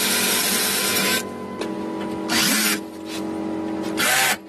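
Cordless drill turning an M12 tap through a stainless steel plate, its motor whining faintly. It runs steadily for under two seconds, then in shorter spurts with pauses between.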